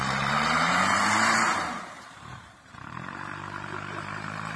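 Mitsubishi L200 pickup's engine revving up twice, each time rising steadily in pitch, with a brief drop about two seconds in, as its off-road tyres churn through snow.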